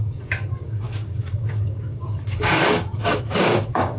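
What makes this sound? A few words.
hand on wood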